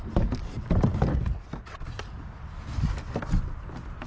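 Irregular knocks and clunks from a fishing kayak's frame seat as it is handled and lowered from its high to its low seating position.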